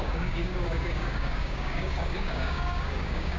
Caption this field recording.
walking on the Road, Various shops voices, Tourists, Traffic Sound